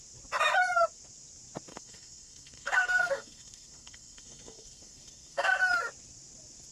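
A chicken calling three times, each call short with a slight downward bend, about two and a half seconds apart.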